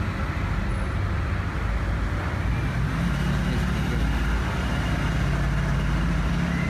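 Isuzu Panther diesel engine idling steadily, a constant low rumble, with its air intake hoses off.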